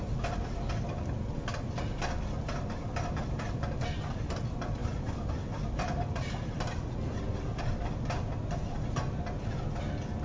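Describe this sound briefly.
Sliced onions sizzling as they fry in hot oil in a pan, with the spatula scraping and clicking against the pan as the onions are stirred continuously. A steady low rumble runs underneath.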